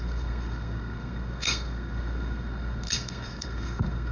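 CRKT Crossbones folding knife being worked open and closed on its IKBS ball-bearing pivot: sharp metallic clicks as the blade locks up and the lock is released. There are two loud clicks about a second and a half apart and several fainter ones. This is a test of the lock for sticking after Sharpie was put on the lock face.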